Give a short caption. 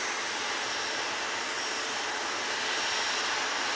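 Jet airliner's engines running with a steady, continuous jet noise as a Boeing 737 moves along the runway.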